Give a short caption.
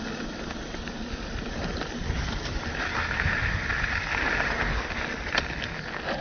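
Trek Remedy full-suspension mountain bike rolling along a dirt trail: steady tyre noise on the dirt with wind buffeting the microphone, and a few sharp clicks and rattles from the bike.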